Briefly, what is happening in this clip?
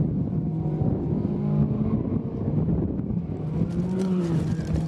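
Suzuki Swift rally car's engine revving hard, its pitch climbing and dropping again and again through gear changes and corners, with tyres squealing at times.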